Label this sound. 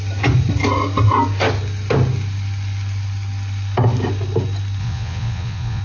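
microwave oven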